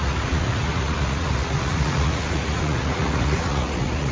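Steady rushing of a rain-swollen creek's flowing water, with a low rumble underneath.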